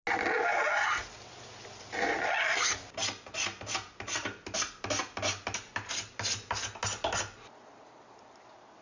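Steel card scraper shaving the surface of a PLA 3D print: two longer scraping strokes, then a quick run of short strokes, about three a second, which stop near the end.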